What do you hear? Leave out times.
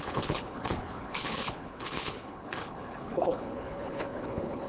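Irregular sharp clicks and crackles of metalwork on a steel-tube trike frame.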